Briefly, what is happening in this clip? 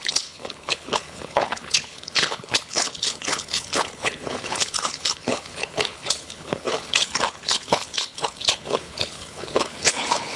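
Close-miked eating.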